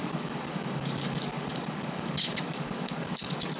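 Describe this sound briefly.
Wet steel pin tumbling media and coins clinking and rattling as fingers pick coins out of a bowl of the pins, in scattered short bursts with a few sharp clicks.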